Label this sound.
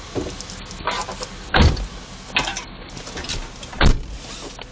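knocks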